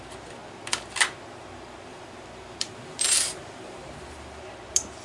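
Small metal tools and engine parts being handled, with a few sharp clicks and clinks and a short rattling clatter about three seconds in.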